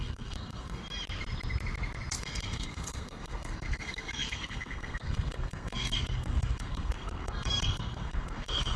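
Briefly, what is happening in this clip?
Songbirds chirping.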